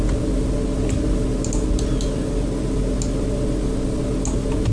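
Computer keyboard keystrokes and mouse clicks, about ten scattered irregular clicks, over a steady low electrical hum.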